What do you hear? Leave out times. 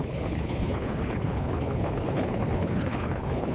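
Wind rushing hard over the microphone of a phone filming from a motorcycle ridden fast on the open road, a steady loud rumble with the bike's engine and tyre noise underneath.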